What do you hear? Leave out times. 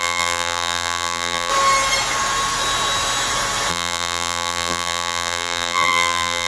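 Handheld wood router with a round-over bit running at a steady high whine while it rounds off the sharp edges of a 1.5 by 1.5 inch strip of scrap board, with a few sharper bursts as the bit bites into the wood.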